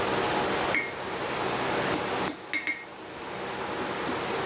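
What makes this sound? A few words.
anvil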